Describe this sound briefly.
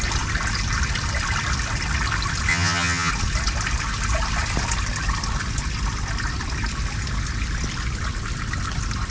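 Water trickling and dribbling at a roadside storm drain choked with wet leaves, over a steady low rumble.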